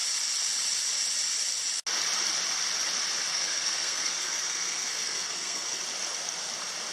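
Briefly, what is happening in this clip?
Rushing water of a forest waterfall and stream cascading over rocks, a steady rush.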